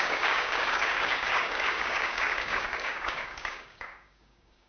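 Audience applauding, the clapping dying away after about four seconds.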